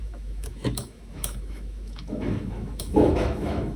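A few faint, irregularly spaced computer mouse clicks, about five in all.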